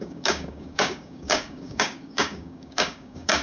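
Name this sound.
toggle switch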